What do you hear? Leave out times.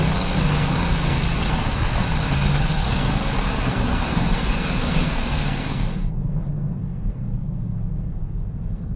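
Supercharged HEMI V8 of a tuned Dodge Challenger Hellcat driving at speed with its exhaust cutouts open, so the exhaust bypasses the rear mufflers.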